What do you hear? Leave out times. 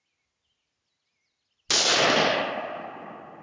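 A single rifle shot from an AR-15-type rifle with an 18-inch stainless .223 Wylde barrel, loud and sudden.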